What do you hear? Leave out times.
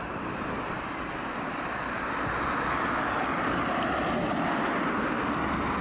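Volkswagen Crafter ambulance's siren over steady road traffic.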